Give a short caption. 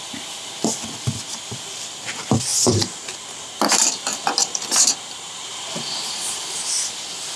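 Handling noise: irregular light knocks and clicks as printer parts and foam packing are handled by hand.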